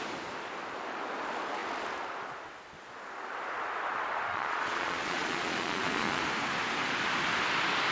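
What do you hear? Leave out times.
Surf breaking and washing over a shingle beach in two long surges of hiss.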